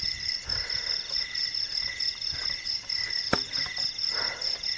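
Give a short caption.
Steady chorus of night insects such as crickets, a fast pulsing chirp at several pitches.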